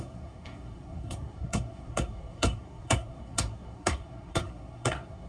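Blacksmith's hammer striking a piece of horseshoe steel on an anvil, forging it into a knife. The blows come steadily about two a second, each with a short metallic ring, lighter at first and heavier from about a second in.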